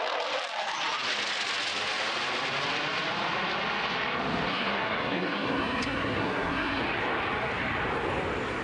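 Jet aircraft flying past, its engine noise loud and steady, with a slow sweeping, phasing shift in tone as it passes.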